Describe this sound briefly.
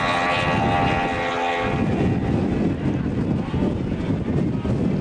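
Several racing tunnel boats' two-stroke outboard engines running at full throttle: overlapping high-pitched whines that shift in pitch as the boats pass.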